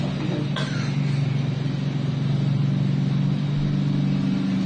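A motor running steadily with a low, even hum, and a single sharp click about a second in.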